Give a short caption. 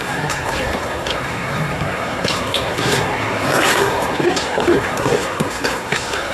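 Two people eating rice and rajma curry with their hands from steel plates: chewing and mouth sounds, and fingers squishing and mixing rice against the plates, with scattered short clicks and a few louder bursts.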